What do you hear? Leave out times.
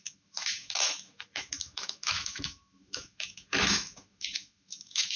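Hands kneading the two parts of Shilpkar epoxy clay together right by the microphone: irregular crackling and rustling rubs.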